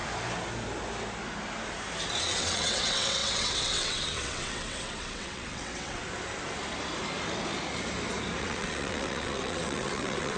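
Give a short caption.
Boeing 777 freighter's twin jet engines at takeoff power as it rolls down the runway and climbs away.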